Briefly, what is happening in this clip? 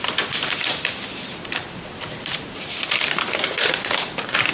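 A sheet of kraft paper being handled and folded on a tabletop: irregular sharp crackles and taps as it is laid down, flattened and creased by hand.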